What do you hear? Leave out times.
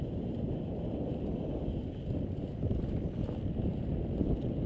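Mountain bike riding over a rough trail.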